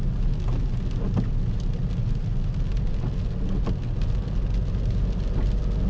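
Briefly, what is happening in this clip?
Rain hitting a car as it drives, many scattered drop ticks over a steady low rumble.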